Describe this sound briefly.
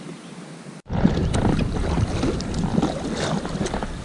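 Wind buffeting the microphone over water lapping and splashing against an inflatable kayak's hull, with small knocks and ticks.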